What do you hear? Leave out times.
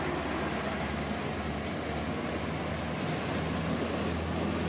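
Regional diesel railcar running, heard from inside.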